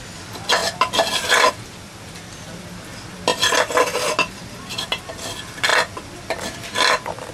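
Metal serving spoon scraping inside a small clay pot and clinking against metal plates as chicken curry is spooned out, in four short spells of scrapes and clinks.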